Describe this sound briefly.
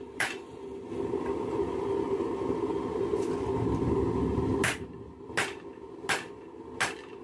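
Hand hammer forging a red-hot railroad spike on an anvil.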